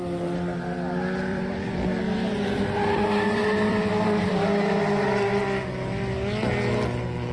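Folkrace cars' engines racing on a dirt track, several engine notes rising and falling together. It grows louder as a car passes close about halfway through.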